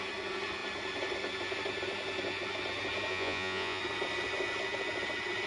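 Usha Janome Allure DLX sewing machine's motor running steadily while winding thread onto the bobbin, with the handwheel pulled out so the needle is disengaged and only the bobbin winder turns.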